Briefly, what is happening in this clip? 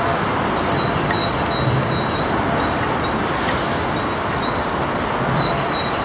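Small songbirds chirping, short high calls repeated again and again, over a steady rushing outdoor background noise.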